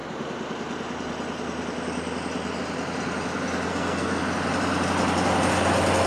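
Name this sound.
truck engine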